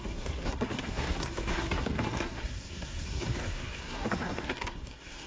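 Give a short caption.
Mountain bike descending a rough dirt trail: knobby tyres rumbling over dirt, roots and leaves while the bike rattles and clatters over bumps, with fast ratchet-like clicking from the rear hub as it coasts.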